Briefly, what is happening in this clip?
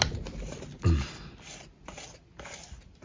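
Small plastic clicks and scrapes from a handheld UV black-light flashlight being opened to get at its batteries.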